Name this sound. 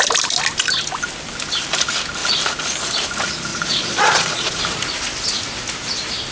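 dripping tap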